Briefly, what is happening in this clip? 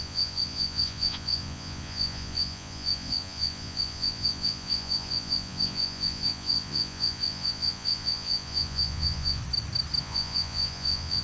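Crickets chirping in a steady fast rhythm, with other insects trilling higher.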